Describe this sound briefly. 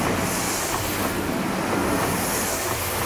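Tokyu 5050 series electric commuter train, set 4110F, passing close by at speed.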